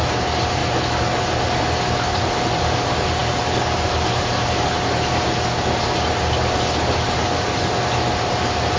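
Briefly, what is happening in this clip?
Steady machine running noise: a low hum and an even hiss with one constant mid-pitched tone over it, unchanging throughout.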